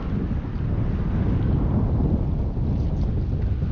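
Wind buffeting the microphone, a steady low rumble, over choppy river water lapping close by.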